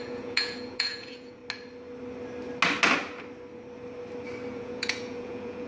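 Spoon clinking and tapping against glass bowls while powdered sugar is scooped out, several sharp clinks with the loudest about two and a half seconds in, over a steady low hum.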